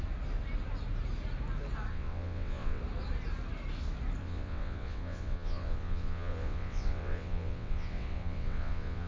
In the shade under a tree, Traffic Sound, Hot weather, Tourist
Kaohsiung City, Taiwan, 14 May 2014